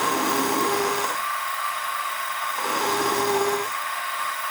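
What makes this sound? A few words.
milling machine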